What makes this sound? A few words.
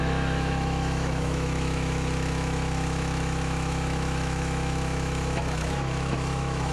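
log splitter engine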